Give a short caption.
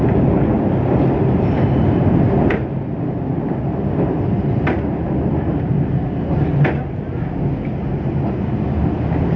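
A St. Charles line streetcar running on its rails.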